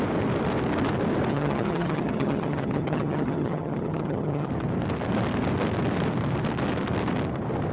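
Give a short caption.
Strong cyclone wind buffeting the microphone: a loud, steady rush of wind noise that never lets up.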